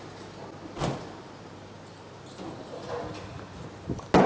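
A bowling ball thuds onto the lane about a second in, rolls down it, and crashes into the pins near the end with a loud clatter; the throw leaves pins standing for a spare.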